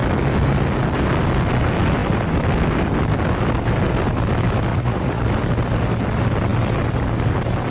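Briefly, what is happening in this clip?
Motorcycle engine running steadily at cruising speed, about 70 to 80 km/h, under heavy wind rush over the microphone and road noise.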